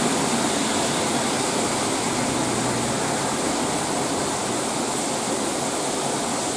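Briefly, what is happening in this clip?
Heavy rain pouring steadily onto the leaves of dense trees and bushes, an even hiss.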